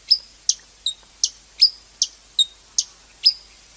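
Bird chirping: a run of about ten short, high chirps, two or three a second, which cuts off suddenly at the end.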